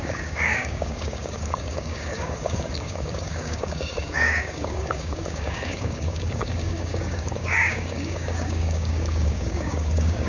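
Chicken curry boiling in a large aluminium pot, with faint bubbling and gurgling.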